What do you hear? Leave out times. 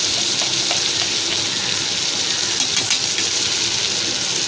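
Sliced onions, tomatoes and green chillies sizzling steadily in hot oil in a metal kadai.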